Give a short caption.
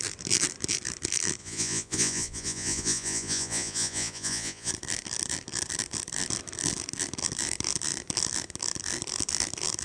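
A plastic rainbow slinky handled close to a microphone, its coils clicking and rattling in a dense, unbroken run of small clicks.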